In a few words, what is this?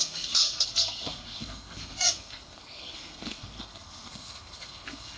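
squeaky toy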